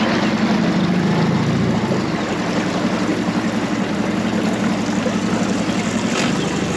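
Outboard motor of an inflatable boat running under way, with water and wind noise over the hull. The engine note eases off a little about one and a half seconds in as the boat slows, and there is one short click near the end.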